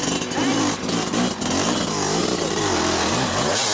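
Christini AWD 300's two-stroke GasGas 300 engine revving hard under load as the dirt bike claws up rocks, its pitch rising and falling several times.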